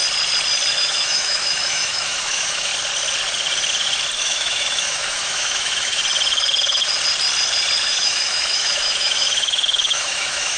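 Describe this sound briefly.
Night-time woodland with animal calls repeating.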